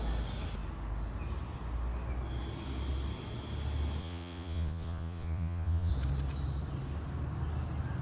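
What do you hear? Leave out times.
A small knife cutting pieces off a whole onion held in the hand.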